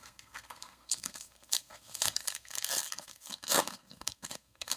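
Wrapper of a Topps trading card pack crinkling and tearing as it is pulled from the box and ripped open by hand: a run of irregular crackles, loudest a little past the middle.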